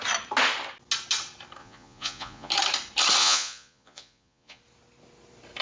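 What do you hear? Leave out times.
Ridgid cordless impact driver hammering in several short bursts as it undoes the bolts of a mower deck guard bracket, with metal clinks and a dull thump between the bursts.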